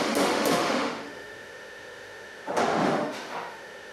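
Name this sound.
welding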